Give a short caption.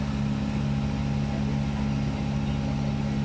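Boat engine running at a steady speed, heard from on board the moving boat, with a constant low hum.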